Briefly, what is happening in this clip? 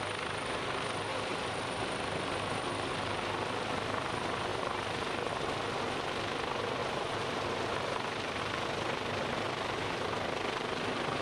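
Los Angeles Fire Department rescue helicopter hovering low overhead: steady loud rotor and turbine noise with a thin high whine.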